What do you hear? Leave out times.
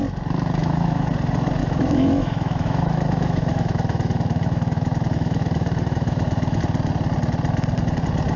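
Motorcycle engine running steadily under way, its pitch swelling and easing now and then with the throttle, over a continuous rush of wind noise.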